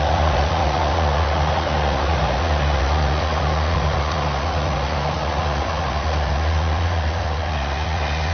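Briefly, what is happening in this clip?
Indian Railways LHB passenger coaches rolling away on the track: a steady rumble of wheels on rail over the low drone of the rear generator car's diesel, slowly fading.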